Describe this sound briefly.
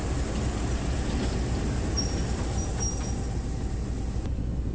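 Pakistan Railways RGE-20 diesel-electric locomotive 5104 running, heard from on board as it backs along the track: a steady heavy rumble of the engine and wheels on rail. A few thin, high wheel squeals come through on the curve.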